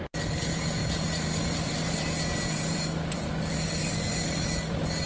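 Hand ratchet wrench clicking as it turns a bolt at the sub flange of a Schramm 450WS drilling rig, with a few scraping strokes of metal on metal and a steady low hum underneath.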